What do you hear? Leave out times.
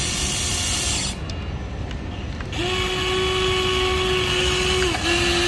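Electric motors of a Huina RC excavator whining steadily as the boom and stick move.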